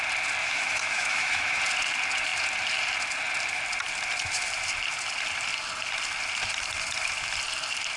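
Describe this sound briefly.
Steady rushing rumble of a dryland dog rig rolling fast over a dirt and leaf-litter forest trail, pulled by a team of four Siberian huskies.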